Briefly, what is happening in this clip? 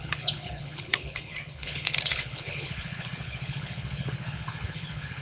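Hand mixing wood apple pulp with spices in a stainless steel bowl: a few small clicks against the steel, over a steady low pulsing hum.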